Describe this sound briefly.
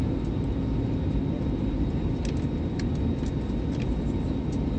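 Airliner cabin noise on the approach to landing: a steady, even low roar of engines and airflow with a constant low hum.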